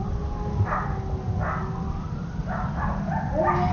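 Neighbouring dogs howling, with several short yips, set off by a siren; faint, with long drawn-out tones that slide slowly in pitch.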